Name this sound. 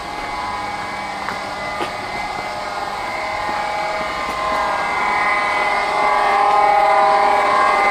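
engine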